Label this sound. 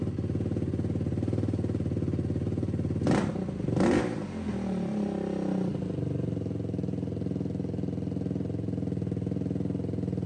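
ATV engine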